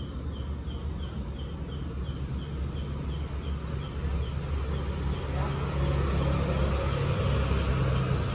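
Night ambience: a steady low rumble of distant traffic, growing a little louder about halfway through, under insects chirping rhythmically at about four chirps a second.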